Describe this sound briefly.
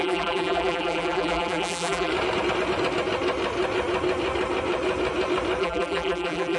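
Amazon Basics 150 PSI portable air inflator switched on, its small electric piston compressor running with a fast, even chatter while it inflates a bicycle tyre.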